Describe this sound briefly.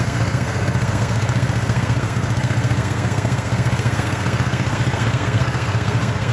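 John Deere 420 crawler's two-cylinder engine running steadily.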